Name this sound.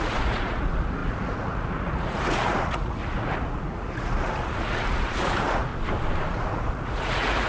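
waves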